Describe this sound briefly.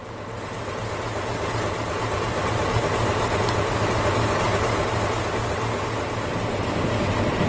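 A JNR Class DE10 diesel-hydraulic locomotive with its trolley coaches rolling slowly past at close range: a steady diesel engine note under the noise of wheels on rail.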